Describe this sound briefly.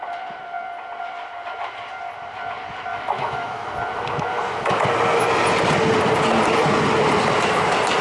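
Japanese level-crossing warning bell ringing steadily while a Kintetsu 30000 series Vista EX double-deck limited express passes close by.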